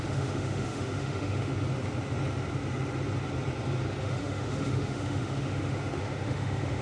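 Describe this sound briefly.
Chinese kale (kailan) stir-frying in a nonstick wok, sizzling under a steady low hum. A few sharp clicks of the spatula against the pan come through.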